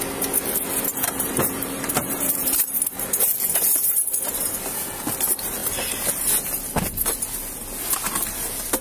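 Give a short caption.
Body-worn camera rubbing and knocking against a deputy's uniform and gear as he walks to a patrol SUV and climbs into the driver's seat, with keys jangling.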